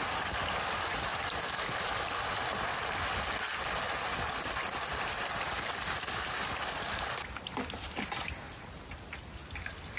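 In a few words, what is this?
frying bacon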